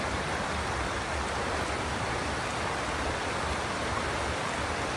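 Steady rush of a shallow, rocky river flowing over riffles.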